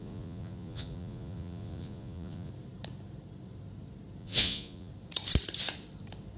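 Spring-loaded desoldering pump (solder sucker) working on a MOSFET's solder joints: a single sharp snap a little past halfway, then a quick cluster of several clacks about a second later.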